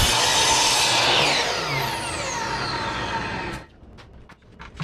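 Electric miter saw cutting through a wooden log siding board, then the blade winding down with a falling whine once the cut is done. The sound stops abruptly nearly four seconds in, leaving a few faint clicks.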